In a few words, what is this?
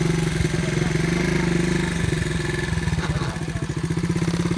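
engine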